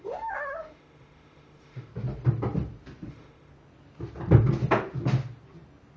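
A black kitten gives one short meow that rises and falls, then its paws thump and scrabble against the sides of an empty bathtub in two bouts of knocks, the louder bout in the second half.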